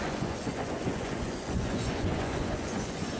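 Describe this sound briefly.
Steam locomotive 621, a South Australian Railways 620-class 4-6-2, working hard up a steep 1-in-45 grade, its exhaust beating from the chimney, heard from an open carriage window together with the rhythmic clatter of the carriage wheels over the rail joints. The sound is loud and steady throughout.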